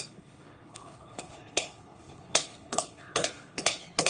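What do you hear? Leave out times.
A stainless steel spoon knocking and scraping against the inside of a metal pressure cooker while mashing soft-cooked rice porridge.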